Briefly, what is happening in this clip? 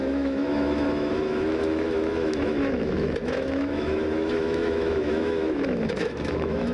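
Kart cross's Kawasaki ER-6 parallel-twin engine heard from onboard, held high under race load, its pitch dipping and climbing back several times as the driver lifts off and accelerates again.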